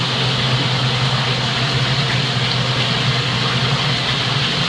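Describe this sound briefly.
Aquarium water circulation running steadily: a continuous rush of moving water with a low hum underneath.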